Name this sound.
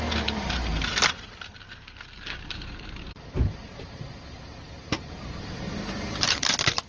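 car tyre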